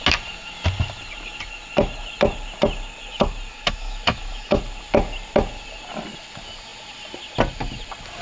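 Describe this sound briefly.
Repeated sharp strikes.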